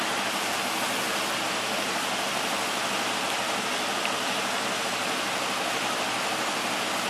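A steady, even hiss with a faint low hum underneath, unchanging throughout.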